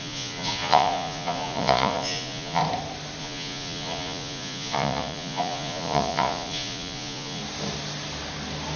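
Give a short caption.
Irregular light taps and knocks over a steady low hum.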